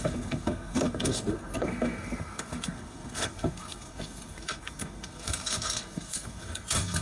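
Wire cutters clicking and snipping at the metal wire cage of a bird feeder, with light rattles as the feeder is handled; the sharpest snap comes about six and a half seconds in.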